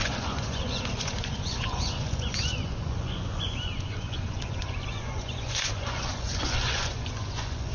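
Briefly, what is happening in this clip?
Outdoor garden ambience: small birds chirping over a steady low rumble, with a few short crunches.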